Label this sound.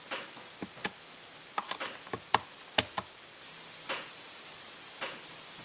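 laptop keyboard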